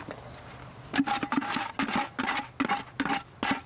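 Steel trowel scraping and tapping wet mortar into brick joints: after a quiet first second, a quick run of short scrapes and clicks, about three or four a second.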